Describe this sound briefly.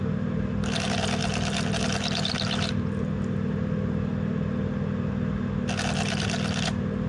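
Small DC motor of a prototype cicada fishing lure running with a steady whir as its wing blades spin in a bucket of water.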